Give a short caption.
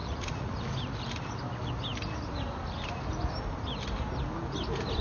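Small birds chirping over and over in quick short notes, over a low rumble.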